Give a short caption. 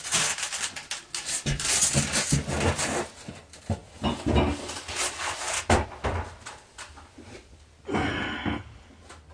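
Irregular scraping, rustling and knocking as a shower base is handled and set into place.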